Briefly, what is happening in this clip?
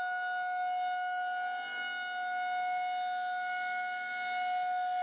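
Federal Signal 2001-SRNB rotating siren sounding the steady alert signal, a loud unwavering tone with no rise or fall in pitch, running on battery power. Its loudness swells and dips gently as the rotating horn sweeps around.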